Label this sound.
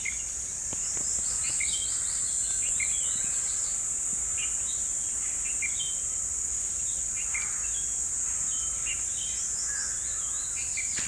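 insects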